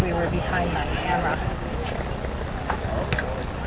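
Indistinct voices of people talking at a distance, over a steady low rumble, with a few faint clicks near the end.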